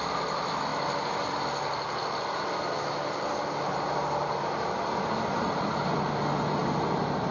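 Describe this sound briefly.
KiHa 40 diesel railcars pulling away from a station, their diesel engine running louder as they accelerate past.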